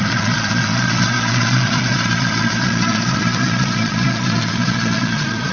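1957 Chevrolet Bel Air's 355 small-block V8, fitted with a Thumper cam and dual exhaust, idling steadily.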